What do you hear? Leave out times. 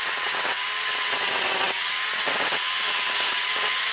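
4-inch angle grinder with a coarse grinding wheel spinning up and grinding weld buildup off the steel edges of a welding table: a steady high motor whine over a hiss of grinding, its pitch dipping briefly a few times.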